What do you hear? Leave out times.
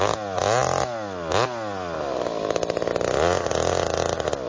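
Ported Husqvarna 266XP two-stroke chainsaw bucking a log into firewood rounds, its engine revving up and dropping back again and again.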